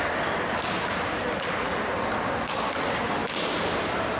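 Table tennis ball clicking sharply off paddles and the table in a rally, about one hit a second, over a steady murmur from the hall. Applause dies away at the start.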